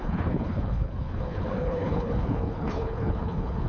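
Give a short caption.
Wind buffeting the microphone in a steady low rumble.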